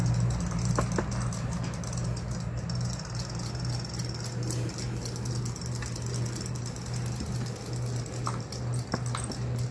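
Battery-powered robotic fish toys swimming in a shallow plastic bowl of water: a steady low motor hum with fast, fine ticking, and a few sharper clicks scattered through.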